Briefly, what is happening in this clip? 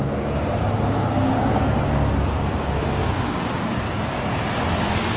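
A motor vehicle passing on the wet street: a low engine hum first.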